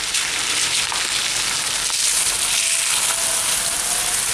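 Nissan Micra hatchback driving up on a wet, slushy path, its tyres hissing and swelling loudest about two to three seconds in as it comes close. A faint steady whine follows as it pulls up.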